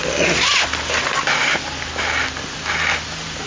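Rustling and handling noise: several short swishes and a couple of light clicks over a low steady hum.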